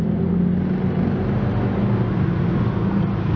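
A wooden ulekan pestle grinding and scraping peanut sauce for ketoprak against a ceramic plate, over a steady low motor hum that is the loudest sound throughout.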